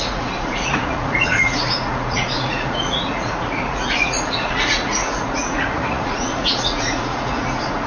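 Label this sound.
songbird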